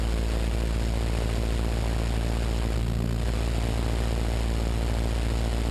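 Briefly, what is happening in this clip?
Biplane's piston engine and propeller running steadily in cruise flight, an unchanging drone with air rushing past.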